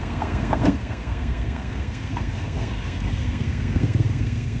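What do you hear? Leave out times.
Vehicle engines running under load on a rough dirt road, a steady low rumble as a minibus pulls away and a small pickup truck drives past, with a few sharp knocks along the way.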